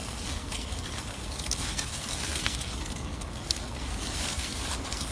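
Malabar spinach leaves and vines rustling as they are handled and cut, with a few faint scissor-like clicks over a low steady rumble.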